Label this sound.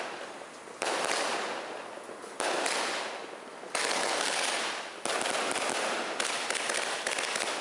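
fireworks cake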